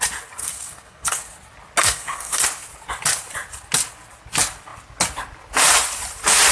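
Machete (mandau) hacking at undergrowth: sharp strokes about one and a half a second, turning into a few longer swishing strokes near the end.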